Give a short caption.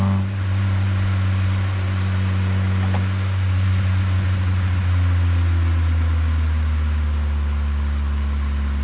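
Exhaust note of a Corsa's C20XE 2.0-litre 16-valve four-cylinder engine while driving.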